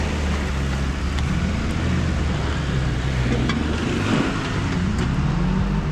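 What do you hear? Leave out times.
Jeep Cherokee's engine running under load as the 4x4 is driven slowly off-road.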